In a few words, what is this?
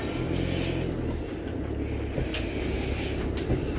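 vehicle engine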